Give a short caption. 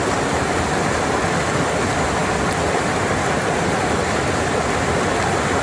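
Steady rush of heavy rain and running floodwater on a city road, with road traffic.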